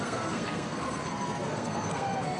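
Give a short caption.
An emergency-vehicle siren wailing faintly over a steady hum of city street traffic.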